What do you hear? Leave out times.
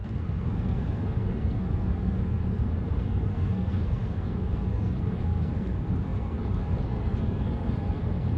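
Boeing 777F freighter's jet engines giving a steady low rumble.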